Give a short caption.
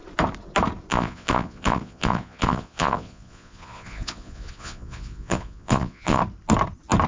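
Hammer driving a nail into a wooden plank.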